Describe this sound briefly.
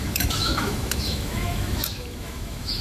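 Metal spoon clinking against a ceramic bowl of rice porridge: several sharp, separate clinks.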